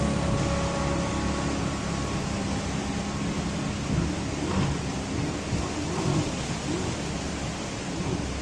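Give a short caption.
Racing jet boat passing close with a loud low rumble.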